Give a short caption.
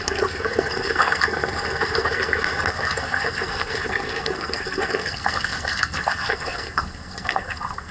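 Tap water running in a stream onto a fish as it is rinsed and rubbed by hand on concrete.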